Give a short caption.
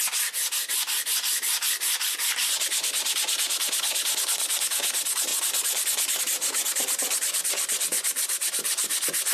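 A metal file stroking back and forth along a wooden axe handle, shaping the wood.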